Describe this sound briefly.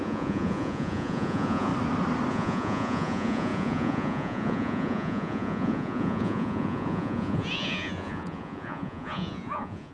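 A cat meowing in a moving car over steady road noise.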